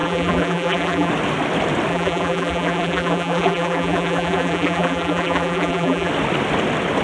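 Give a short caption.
Shallow river rushing and splashing over rocks and small rapids between boulders, a steady, unbroken rush of water.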